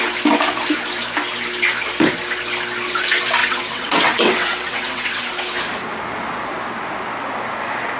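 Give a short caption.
Water pouring into a tank of live hagfish.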